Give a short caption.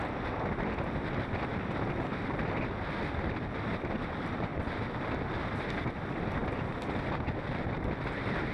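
Mountain bike riding fast over a dirt forest trail: wind rushing over the bike-borne camera's microphone and the tyres rolling along, with frequent small knocks and rattles from bumps.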